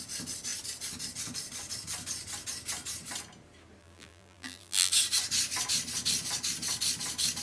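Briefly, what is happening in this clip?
Kitchen knife (bunka bōchō) being sharpened on a wet finishing whetstone.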